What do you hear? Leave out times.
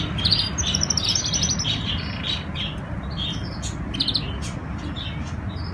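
Caged domestic canaries singing.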